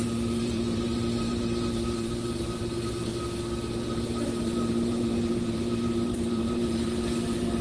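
Hydraulic power unit of a TCM scrap metal baler running steadily with the press at rest: an even mechanical hum with a couple of steady tones.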